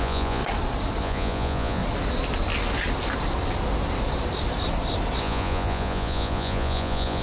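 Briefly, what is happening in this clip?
Insects chirring steadily in the background, a high-pitched pulsing trill. A few sharp clicks break through.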